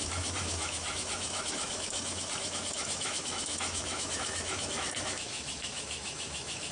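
Mamod SE2 toy steam engine running slowly with the throttle turned back, giving a quick, even chuff of exhaust steam over a steady hiss.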